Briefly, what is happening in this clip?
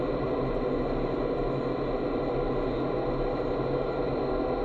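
Vertical wind tunnel running: a loud, steady rush of air blowing up through the flight chamber, with a few faint steady hums under it.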